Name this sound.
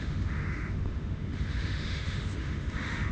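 bird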